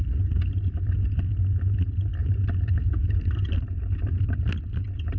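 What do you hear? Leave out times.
Pedal go-kart rolling over tarmac: a steady, loud low rumble from the wheels and frame, with quick clicking and rattling throughout.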